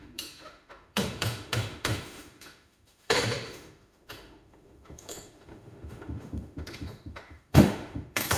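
Hammer driving a screwdriver, used as a punch, to knock the copper core out of an aluminum heat sink clamped in a bench vise: a string of sharp metal knocks at uneven intervals, the hardest about three seconds in and again near the end.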